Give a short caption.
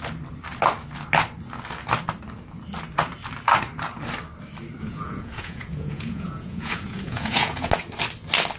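Clear-glue slime mixed with foam beads being pressed and kneaded by hand, giving scattered sharp crackles and pops.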